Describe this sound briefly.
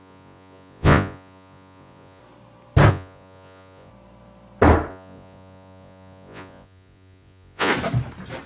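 Heavy banging on a door.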